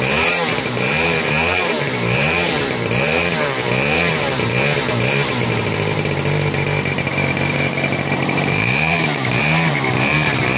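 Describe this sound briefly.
Super Tigre model aircraft engine running on the ground, its revs swinging up and down in quick repeated surges.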